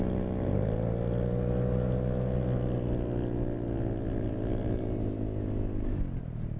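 Vespa scooter's single-cylinder engine through a Remus exhaust, heard on board while riding: the pitch rises about half a second in as it accelerates, holds steady at cruising speed, then falls away near the end as the throttle is closed.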